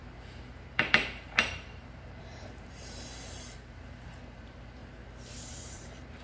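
Handling noise close to the microphone. About half a second in there are three sharp knocks in quick succession, then later two soft rubbing swishes, over a low steady hum.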